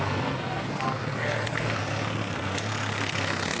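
Snowmobile engines running nearby, a steady low drone under an even rushing noise, with faint voices in the background.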